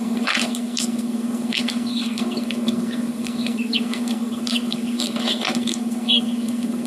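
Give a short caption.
Silkie chickens making short, high calls, often several in quick succession, over a steady low hum, with scattered sharp clicks.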